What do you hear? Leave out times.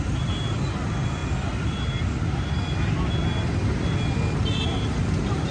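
Dense scooter and motorbike traffic crossing a city intersection: a steady low drone of many small engines.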